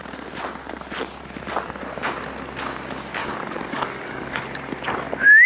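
Footsteps crunching in snow, about two a second, then near the end a short, loud rising human whistle calling the dogs.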